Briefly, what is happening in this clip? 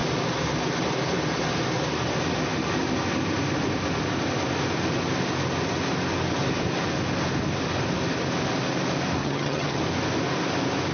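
Tour boat's engine running steadily under rushing water and wind noise on the microphone.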